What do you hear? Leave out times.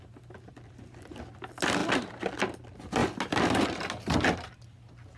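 Packaging crinkling and rustling as a box is opened by hand.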